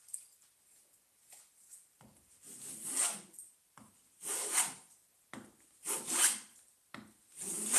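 Metal bench plane cutting wood in four separate strokes of about a second each, starting about two seconds in, with a few light knocks before them. They are short stop shavings taken from the high middle of a slightly crowned board to flatten it.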